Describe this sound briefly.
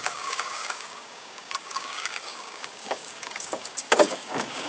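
Canoe being paddled: irregular paddle strokes splashing and sloshing in the water.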